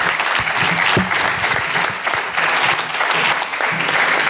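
Audience and people on stage applauding: many hands clapping in a steady run.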